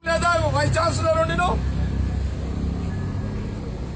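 A man's voice for about a second and a half, then a steady low rumble of road traffic from the street.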